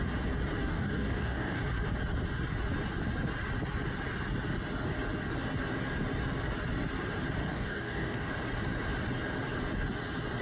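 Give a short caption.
Steady mechanical running noise from a RORO ferry's vehicle-ramp machinery as the folding ramp is lowered on its wire ropes.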